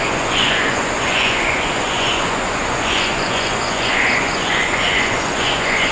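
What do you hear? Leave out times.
Night chorus of crickets and other insects: a steady high-pitched buzz with rhythmic trilling pulse trains and many short chirping calls repeating throughout, over a steady hiss.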